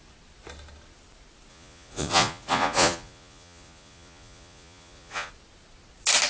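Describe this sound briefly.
Rusty scythe parts set down one by one in a glass tray: a few sharp knocks and clinks as the blade and wooden snath go in.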